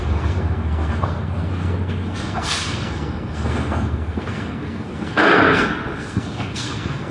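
Low hum and the faint room sound of a large tiled hall, with a few light ticks and one loud sudden thud about five and a half seconds in that rings out briefly in the room's echo.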